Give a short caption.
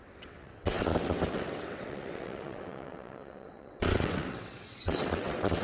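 Dynomite Fireworks Alter Ego, a 35-shot 500-gram consumer firework cake, firing.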